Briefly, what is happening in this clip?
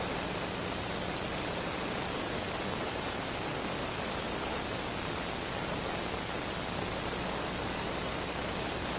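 Steady static hiss, even and unchanging, with no other sound standing out.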